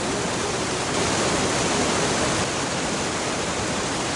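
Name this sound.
river rapids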